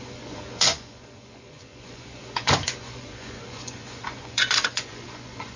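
A few short, sharp clicks and taps over a low steady hum: wires and a small circuit board being handled on a workbench. The loudest click comes about a second in, a pair follows near three seconds, and a cluster comes near five seconds.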